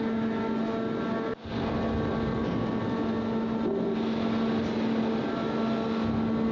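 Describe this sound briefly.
Heavy forging machinery running: a steady, loud mechanical drone with a constant hum, as the press and manipulator work the red-hot shell.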